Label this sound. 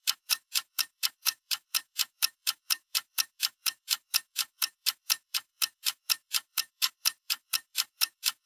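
ticking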